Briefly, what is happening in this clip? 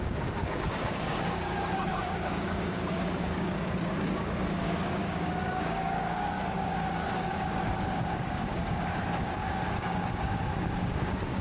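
Onboard sound of Sodi rental race karts' engines running at racing speed. The engine note climbs and dips slowly as the throttle opens and eases through the corners, with other karts' engines running close by.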